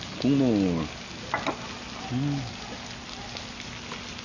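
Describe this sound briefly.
Pork belly sizzling steadily on a large iron griddle plate.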